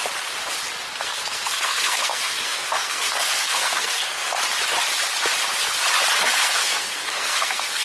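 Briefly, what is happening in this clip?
Small sea waves washing and splashing against shoreline rocks in irregular surges.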